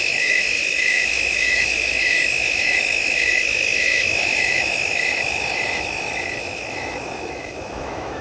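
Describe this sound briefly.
Chorus of insects such as crickets.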